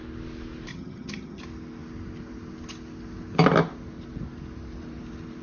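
A butane soldering iron being handled and lit: a few light clicks and a short, louder rush about three and a half seconds in, over a steady low hum.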